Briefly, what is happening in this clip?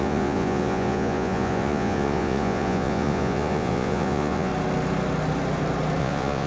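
An engine running steadily at idle: a constant, unchanging hum with no revving.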